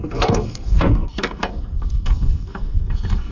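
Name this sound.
power tool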